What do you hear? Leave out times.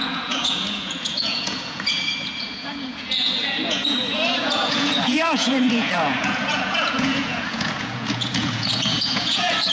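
Game sound of basketball in a large echoing gym: the ball bouncing on the court amid players' and spectators' shouts and calls.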